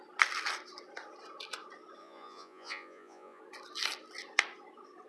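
A small yellow paper packet being torn open by hand: several short rips and crackles. The loudest rip comes about half a second in, then two more sharp ones between three and a half and four and a half seconds in.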